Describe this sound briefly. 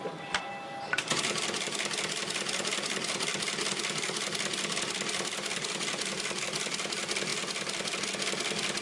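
Brush tufting machine running, punching bristle tufts into a round toilet-brush head with a fast, steady mechanical clatter.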